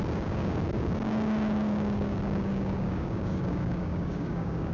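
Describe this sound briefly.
Loud, steady car engine and road noise heard from inside the cabin at speed through a dashcam's microphone.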